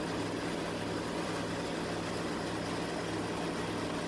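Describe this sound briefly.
Heavy diesel engine of construction machinery idling steadily, with a regular low throb.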